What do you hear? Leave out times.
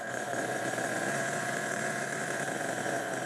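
Nitro G3.0 RC car engine firing up, its glow plug heated by a homemade AA-battery igniter clipped on with alligator wires: a brief burst.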